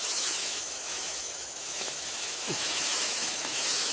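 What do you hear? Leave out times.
Outdoor ambience.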